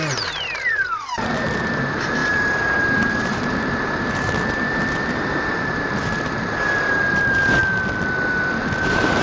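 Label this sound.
model aircraft engine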